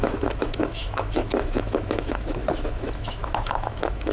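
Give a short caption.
Brittle pieces of slate clay being bitten and chewed close to the microphone: dense runs of sharp crunches come in several bursts, with quieter chewing pauses between them.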